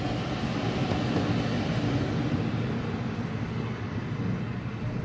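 Road traffic going by: a steady vehicle noise that swells a little a second or two in and then eases off.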